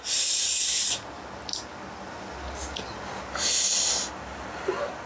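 A person drawing three sharp, hissing breaths, each up to about a second long, as a reaction to the chili heat of spicy noodles. There are a few light clicks in between.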